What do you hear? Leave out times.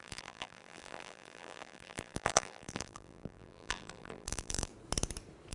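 Hand ratchet clicking in short bursts as the nuts on a motorcycle's top triple clamp are unscrewed, mixed with sharp metallic clinks of a socket being handled.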